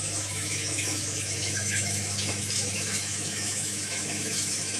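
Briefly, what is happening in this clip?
Whirlpool AWE7516/1 top-loading washing machine in service test mode, with water rushing through it over a steady low hum.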